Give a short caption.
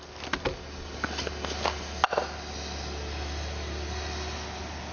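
Cordless drill running steadily, boring a half-inch hole through a plastic gas can.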